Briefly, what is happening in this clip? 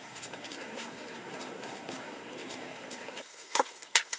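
Blue painter's tape being peeled off the sides of a glued-up wooden box.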